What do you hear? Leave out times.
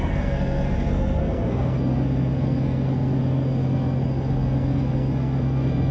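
John Deere 2032R compact tractor's three-cylinder diesel engine running steadily while driving its 60-inch front snowblower through deep snow.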